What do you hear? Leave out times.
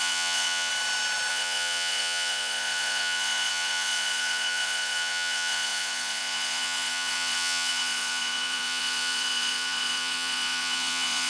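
Large radio-controlled MD900 scale model helicopter hovering: a steady high-pitched whine from its drivetrain over the even rush of the rotor blades.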